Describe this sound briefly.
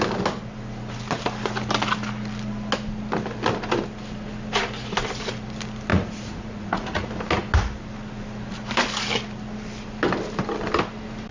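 Irregular clicks, taps and clatter of utensils and equipment during waffle making.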